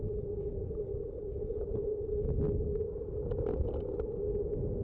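Riding noise on a bicycle handlebar camera: a steady wind rush and drone over the microphone with a low rumble of road traffic, and scattered light clicks and rattles from the bike.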